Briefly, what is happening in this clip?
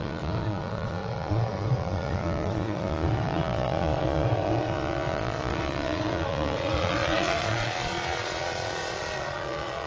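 A car engine held at high revs.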